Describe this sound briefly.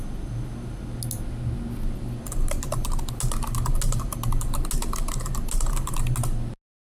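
Computer keyboard typing.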